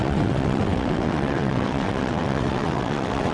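Ocean surf washing up a flat sand beach in a steady wash, a little louder at the start, with wind on the microphone adding a low rumble.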